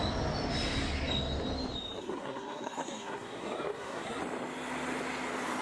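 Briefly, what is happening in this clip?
Aerial ladder fire truck's diesel engine running as the truck drives over a raised speed table and past, the engine note rising and falling as it passes.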